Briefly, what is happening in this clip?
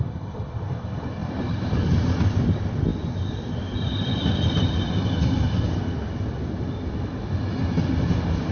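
Regional push-pull train passing close at speed.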